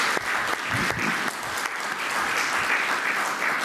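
An audience applauding: many people clapping steadily together.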